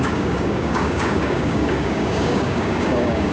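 Busy railway station ambience under the train shed: a steady, loud rumble of trains standing at the platforms, with background voices and occasional clicks.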